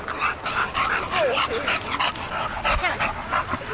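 Dogs barking and yipping in short, overlapping calls, some sliding in pitch.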